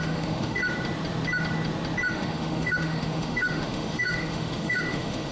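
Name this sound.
laser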